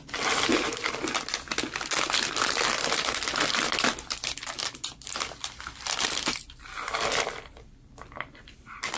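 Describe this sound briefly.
A person eating a crunchy snack.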